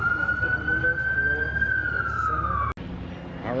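Emergency vehicle siren wailing over the rumble of city traffic: one slow rise and fall in pitch, cut off suddenly about three seconds in.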